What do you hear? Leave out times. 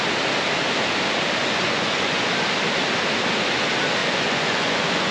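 Waterfall cascading over rocks: a steady, unbroken rush of falling water.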